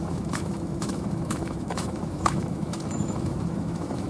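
Footsteps on an asphalt path, about two steps a second, over a low steady hum.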